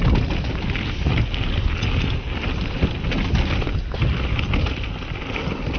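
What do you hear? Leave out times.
Wind buffeting the microphone as a 2020 Norco Sight mountain bike rides fast down a dirt trail, with tyre noise on the dirt and frequent clicks and rattles from the bike over the bumps.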